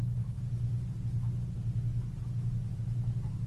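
A steady low hum fills the room, with faint light scratches of a colored pencil coloring on cardstock.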